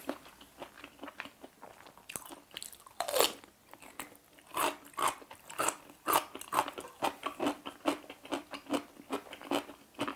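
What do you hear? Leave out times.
Close-miked eating.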